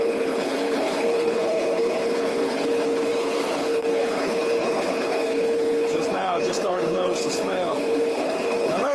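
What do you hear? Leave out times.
Kirby Avalir G10D upright vacuum cleaner running on a rug, its motor giving a steady humming tone over a rush of air.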